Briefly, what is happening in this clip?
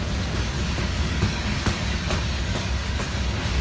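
Freight cars rolling past on the track: a steady low rumble of steel wheels on rail.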